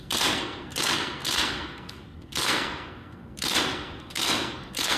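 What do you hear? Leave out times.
Air-powered M4-style rifle fired in single semi-automatic shots, about two dozen sharp cracks, each with a short echo.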